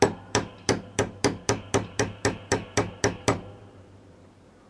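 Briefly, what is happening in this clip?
Small hammer tapping a pin punch to drive the hinge pin out of a vintage Rollalite lighter's metal case.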